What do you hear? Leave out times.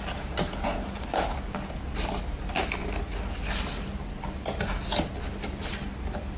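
Paperboard cupcake box being folded shut by hand: card rustling and creasing.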